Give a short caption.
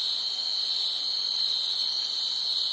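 Crickets chirping at night in a dense, steady chorus: a continuous high-pitched trill with no pauses.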